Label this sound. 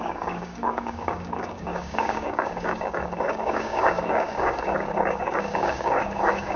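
mortar and pestle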